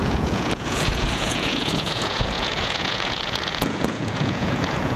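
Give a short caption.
Aerial fireworks shells bursting.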